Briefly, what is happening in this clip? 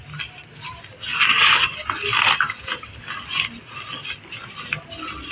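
Lumps of white cement being crushed and crumbled between fingers: faint, irregular crisp crunches.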